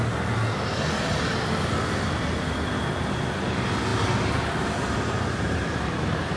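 Street traffic: motor scooters and cars passing, with a steady low rumble of engines.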